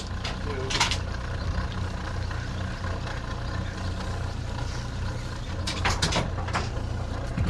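Boat outboard motors idling with a steady low hum, with a few knocks of gear being handled on the boat and a brief thin high beep near the end.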